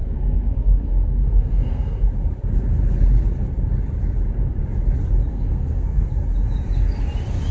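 A car driving: the steady low rumble of road and engine noise.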